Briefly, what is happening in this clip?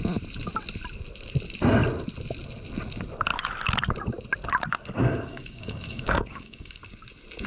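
Underwater sound through a head-mounted camera housing, muffled.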